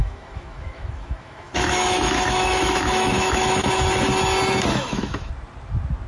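Handheld electric mixer beating batter in a metal bowl: the motor starts abruptly about one and a half seconds in, runs with a steady whine for about three seconds, then cuts off. Low, irregular handling noises follow.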